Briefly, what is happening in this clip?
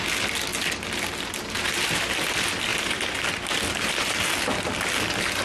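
Rustling and crinkling of cardboard and plastic shrink-wrap as items are handled and lifted out of a cardboard shipping box.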